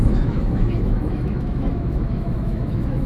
Taipei, Taiwan - Take the MRT
Inside the MRT train, Sony PCM D50 + Soundman OKM II